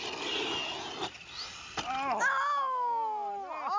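An electric RC car running on a dirt track, a noisy whir with a faint high whine, then a sharp knock about two seconds in. After the knock comes a long drawn-out vocal exclamation that falls in pitch.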